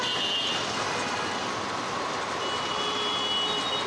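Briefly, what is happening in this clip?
Busy street traffic with vehicle horns tooting over it.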